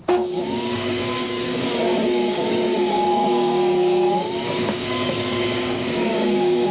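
Table saw running and ripping wood, starting abruptly about half a second in: a loud, steady motor whine with a higher tone that sags and recovers in pitch as the wood is fed through the blade.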